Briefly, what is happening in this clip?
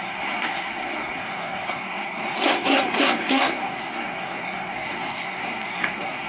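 Industrial sewing machine top-stitching an upholstery seam: its motor hums steadily while the machine runs in short bursts of two to four quick stitches at a time, with pauses in between as the material is guided.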